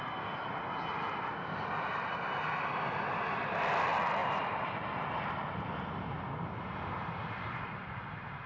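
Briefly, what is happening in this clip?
Embraer regional jet's twin turbofan engines at takeoff power.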